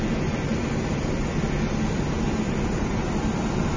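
Steady low drone of the KMP Trimas Kanaya ferry's engines, with an even rushing noise over it.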